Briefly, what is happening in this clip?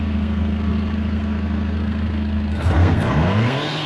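Turbocharged Toyota 3RZ 2.7-litre four-cylinder engine idling steadily.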